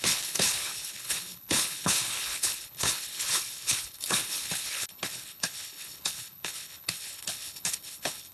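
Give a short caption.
Dry grass thatch and twigs rustling and crackling as a thatched roof is handled, with many sharp irregular snaps and clicks.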